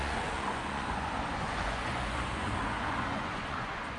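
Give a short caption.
Cars passing on a street.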